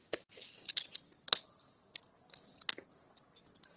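A square sheet of origami paper being folded and creased by hand: soft rustling broken by a few short, sharp crackles of the paper.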